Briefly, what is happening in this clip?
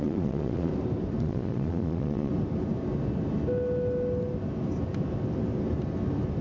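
Airbus A319 cabin noise in the initial climb after take-off: the jet engines and rushing air make a loud, steady rumble, heaviest in the low range.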